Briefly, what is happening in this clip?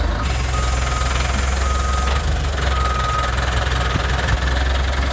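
A JCB lifting machine's diesel engine running as it carries a suspended tank engine on a chain.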